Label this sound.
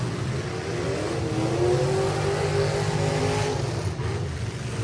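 truck engine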